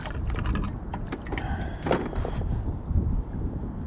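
Close-up handling noise: a run of small clicks, ticks and rustles as hands work a pole-fishing rig and hook, with one brief squeak about two seconds in.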